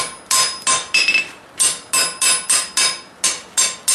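A hand hammer strikes a red-hot steel bar on an anvil in a steady rhythm, about three blows a second, and each blow rings briefly. The smith is driving the point back so the steel spreads wider.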